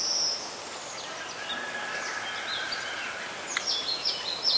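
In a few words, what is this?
flying insect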